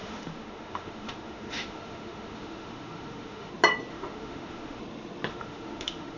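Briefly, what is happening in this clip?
Kitchen clatter: dishes, pots and utensils clinking and knocking at irregular moments, a few strikes ringing briefly, over a steady low hum.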